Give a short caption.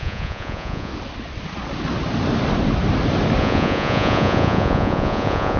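Sea waves breaking on a shingle beach and washing up over the pebbles.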